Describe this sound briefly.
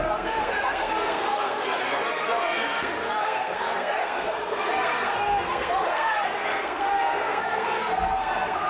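Spectators shouting and yelling from around a fight cage, many voices overlapping at a steady, loud level, with a few dull thuds.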